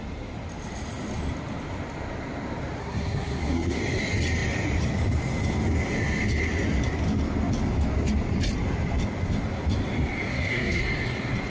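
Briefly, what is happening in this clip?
City street traffic.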